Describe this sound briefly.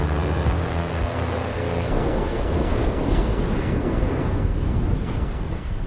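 Paramotor's backpack engine running with a steady buzz.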